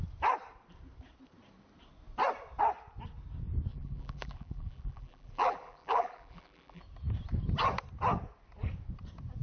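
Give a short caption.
Geese honking repeatedly through the first part.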